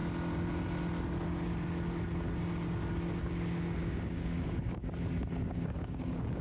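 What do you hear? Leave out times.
Robalo R160's outboard motor running with the boat underway: a steady low engine drone under a loud, even rush of wind and water noise.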